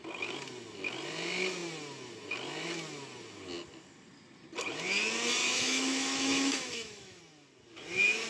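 Electric blender motor test-run after its drive gear coupling has been removed, greased and refitted. It is switched on in three runs, each with a whine that spins up and winds down; the middle run is held longest at a steady high pitch.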